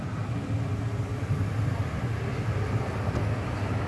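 ÖBB class 5047 diesel railcar approaching, its engine a steady low drone.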